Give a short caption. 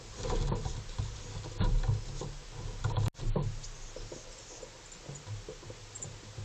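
Feral pigeons and American crows moving about on the wooden deck railing beside the trail camera: scattered soft taps and scuffs over a low rumble.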